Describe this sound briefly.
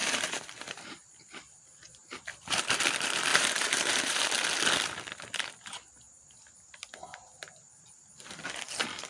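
Plastic Cheetos bag crinkling and rustling in repeated bursts as chips are eaten from it.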